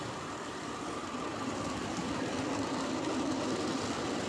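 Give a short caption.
G-scale model train rolling along its garden railroad track, heard from the caboose: a steady running clatter of wheels on rails with a few sharp clicks.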